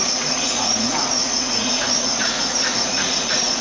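Rainforest insect chorus, a steady high-pitched shrilling of crickets and cicadas, with a low steady hum beneath it.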